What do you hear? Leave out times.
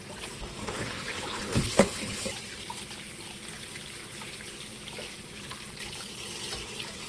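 Kitchen tap running into a bowl of water in a stainless steel sink while hands swish and rinse shepherd's purse greens, with splashes.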